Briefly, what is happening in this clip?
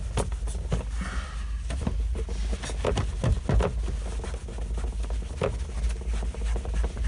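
Microfiber cloth rubbing and buffing wax on a plastic gauge cluster lens.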